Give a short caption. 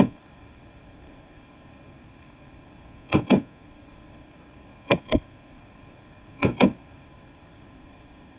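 Computer mouse button clicks.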